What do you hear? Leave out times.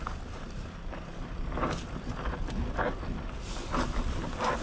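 Mountain bike riding down a rough trail.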